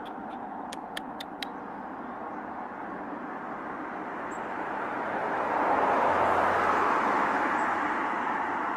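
A car passing on a nearby road: a steady tyre-and-engine hiss that builds, is loudest a little past the middle and then slowly fades.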